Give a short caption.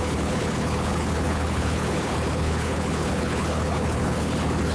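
Sightseeing boat's engine running steadily at cruising speed, a low drone with a thin steady tone above it, under the rush of wind and water from the boat's motion.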